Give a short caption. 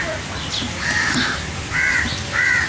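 Birds calling.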